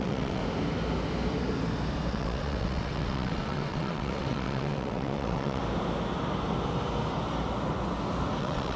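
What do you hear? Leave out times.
Henschel FM10 10-liter high-intensity mixer running at high speed, its mixing tool at about 24 m/s tip speed: a loud, steady whirring rush from the motor and spinning tool.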